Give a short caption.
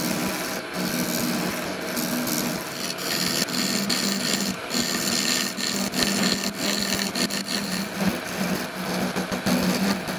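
Wood lathe spinning a blank of epoxy-soaked craft paper (paper micarta) while a sphere-jig cutter scrapes shavings off it: a continuous rasping cut that swells and eases unevenly.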